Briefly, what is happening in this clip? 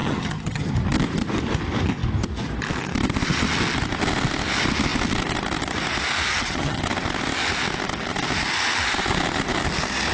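Aerial fireworks display: shells launching and bursting in a rapid, continuous barrage of bangs.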